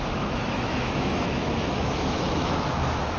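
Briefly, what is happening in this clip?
Rain and traffic on a wet city street: a steady wash of noise.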